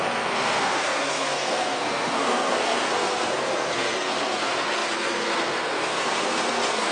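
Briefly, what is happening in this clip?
A field of hobby stock race cars racing on a dirt oval, several engines running hard and passing by, their pitch rising and falling as they lift and accelerate.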